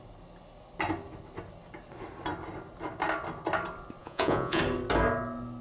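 Metal 3D-printer bed-mount bracket being handled and fitted to the Z carriage: scattered light clicks and knocks, then louder metal clanks about four and a half seconds in that ring on briefly.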